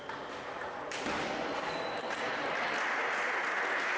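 A table tennis ball gives a sharp click about a second in, then spectators applaud and the applause grows louder as the point ends.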